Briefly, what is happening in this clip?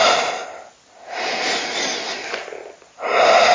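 A man's deep, controlled breaths, audible in and out.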